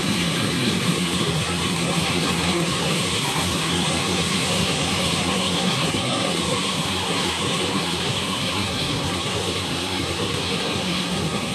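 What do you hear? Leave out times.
Kubota DC-105X rice combine harvester's diesel engine running steadily while harvesting, a low, even hum that grows slightly fainter as the machine works away across the field.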